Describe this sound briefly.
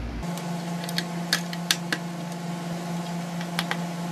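Light, scattered clicks and ticks of a small hand screwdriver and screws working into the Snapmaker 2.0's base plate.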